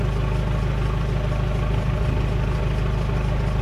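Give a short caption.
Citroën Berlingo's 1.6 HDi four-cylinder turbodiesel running through a straight-piped twin-exit exhaust.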